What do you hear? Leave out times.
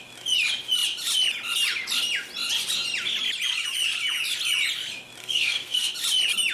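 A flock of mynas squawking continuously in dense, overlapping harsh calls, the scolding chatter of birds fighting over food.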